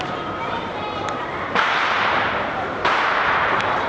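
Two firecracker bangs about a second and a half apart, each followed by a long echo, with a few fainter pops of firecrackers further off.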